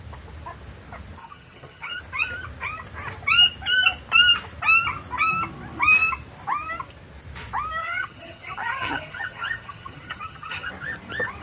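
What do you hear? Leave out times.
Puppies whimpering and whining.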